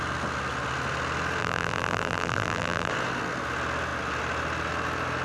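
Tractor diesel engine running steadily under heavy load, straining to haul a loaded soil trolley up out of a pit with its front wheels lifting off the ground.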